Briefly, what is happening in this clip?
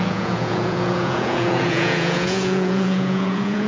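Small four-cylinder race car engines revving hard, the pitch rising and falling through gear changes as cars brake and accelerate through corners.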